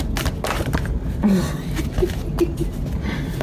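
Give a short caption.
A deck of oracle cards being shuffled.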